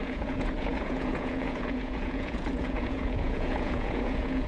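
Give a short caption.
Mountain bike ridden along a dirt trail: tyres rolling over dirt and loose stones, with a steady rushing noise and many small rattles and knocks from the bike over rough ground.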